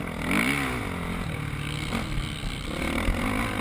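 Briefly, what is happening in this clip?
Dirt bike engine heard from the rider's helmet, revving up and down with the throttle as the bike climbs a rough grass track.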